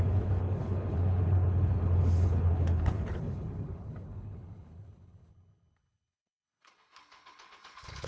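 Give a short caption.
1988 BMW M3 (E30)'s S14 four-cylinder engine running.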